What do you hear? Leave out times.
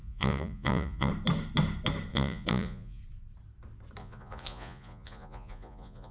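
Metal knocks and clicks as a large spur gear is worked onto its shaft on an 1890s Boynton & Plummer shaper.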